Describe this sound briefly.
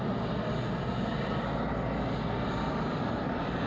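ATR 72-600 turboprop airliner flying low overhead on landing approach: its two Pratt & Whitney PW127M engines and six-bladed propellers give a loud, steady drone that eases slightly as it moves past.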